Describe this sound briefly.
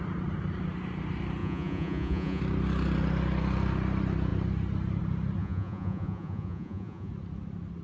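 A motor vehicle passing.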